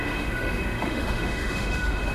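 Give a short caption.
Union Pacific manifest freight train's cars rolling past close by: a steady rumble of wheels on rail with scattered clicks, and a steady high-pitched ringing tone over it.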